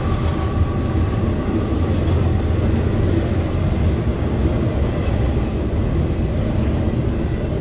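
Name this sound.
freight train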